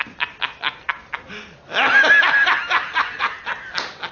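A man laughing heartily in rapid, regular 'ha-ha-ha' pulses, with a louder, fuller burst of laughter about two seconds in.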